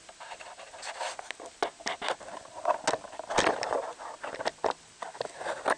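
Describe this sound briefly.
Handling noise: scattered clicks, knocks and scrapes as hands and the camera move about the outboard's flywheel.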